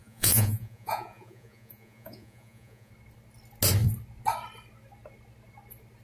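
Two sharp snaps, about three and a half seconds apart, as cutters bite through the ends of hard Gold EVO fret wire. Each snap is followed about half a second later by a short, light metallic clink.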